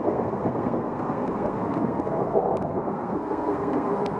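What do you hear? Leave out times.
Wind buffeting the microphone of a camera on a moving bicycle, a steady rumbling rush, with scattered small clicks and rattles from the bike over wet brick paving.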